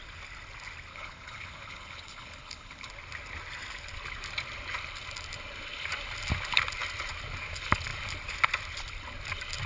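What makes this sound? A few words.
kayak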